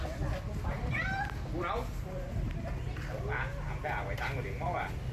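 Several people talking indistinctly in the background, with a few short calls that glide up and down in pitch.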